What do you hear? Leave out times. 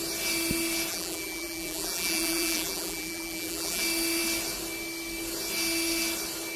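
NC-UV0406 flatbed UV printer running a print pass.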